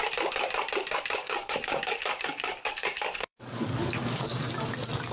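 Fast knife chopping on a cutting board, about six even strokes a second. After a short break about three seconds in, a steady sizzle of food frying in hot oil with small crackles, growing a little louder.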